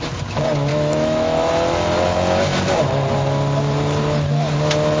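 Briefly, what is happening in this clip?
MG F rally car's engine heard from inside the cabin at speed.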